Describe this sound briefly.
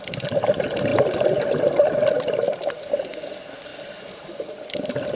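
Water rushing and sloshing around a camera held underwater, with scattered sharp clicks.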